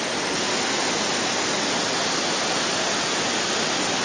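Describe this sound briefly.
Waterfall: a steady, even rush of falling water that stays unchanged throughout.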